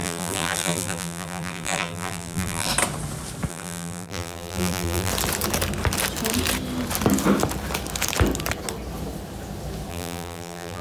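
Handling noise of a phone camera: clothing rustling and scraping against the microphone, with scattered clicks and knocks as the phone is moved about.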